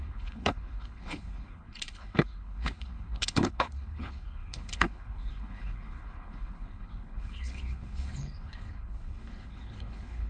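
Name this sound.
plug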